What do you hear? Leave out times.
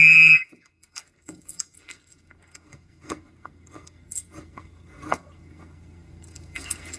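Older Gentex SHG horn strobe sounding a loud, steady, continuous high-pitched horn tone, set off by a pull station.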